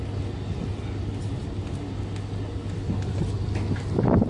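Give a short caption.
Steady low hum of a running engine, with faint voices in the background.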